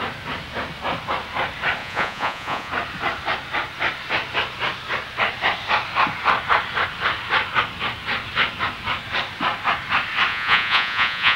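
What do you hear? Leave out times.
J94 'Austerity' 0-6-0 saddle-tank steam locomotive working hard up a 1-in-50 gradient with a heavy train, its exhaust beating in a fast, even rhythm.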